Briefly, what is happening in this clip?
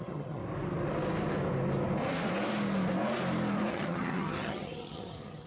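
Supercar engine revving hard as the car accelerates away.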